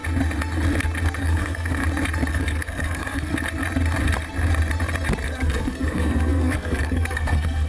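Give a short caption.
Mountain bike riding fast over rough grass, picked up by a camera mounted on the front fork: a loud, steady low rumble of wind buffeting and tyre and frame vibration.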